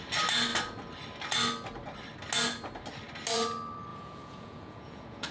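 Five ringing metal-on-metal strikes, about one a second, as tools hammer at the end of a steel axle housing tube, then a few small clicks near the end.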